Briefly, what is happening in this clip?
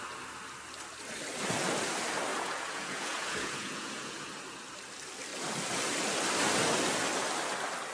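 Ocean waves washing in.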